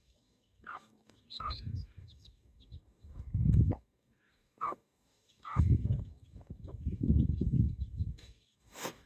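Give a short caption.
Hen clucking among her brood of chicks, which peep in short high chirps throughout.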